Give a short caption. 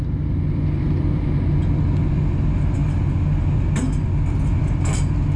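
Steady low rumble of an idling diesel truck engine.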